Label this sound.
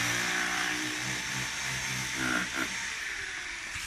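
power tool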